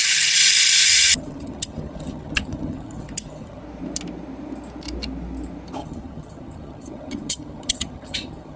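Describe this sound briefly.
Electric drill running a Lego Technic gear train and axle, whirring with plastic gear clatter in two runs.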